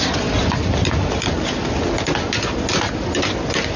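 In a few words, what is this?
clatter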